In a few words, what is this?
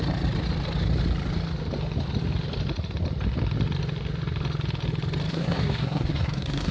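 engine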